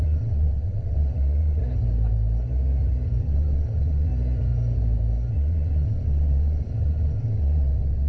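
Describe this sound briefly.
Light clicks and handling noises.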